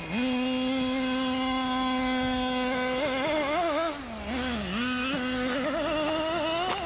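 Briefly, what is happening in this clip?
Nitro engine of a Traxxas T-Maxx RC monster truck running at high revs.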